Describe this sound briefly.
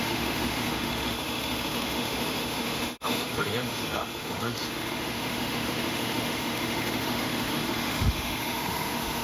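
Audi TDI diesel engine idling steadily with the bonnet open.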